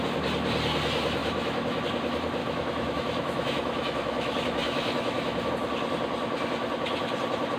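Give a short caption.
Pressure washer running with a steady motor hum while its jet sprays water.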